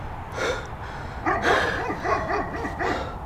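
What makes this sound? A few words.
yelps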